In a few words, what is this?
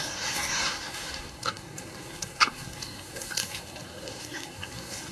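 matches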